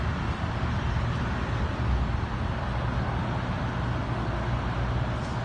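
Steady low rumble of city street traffic, with no single event standing out.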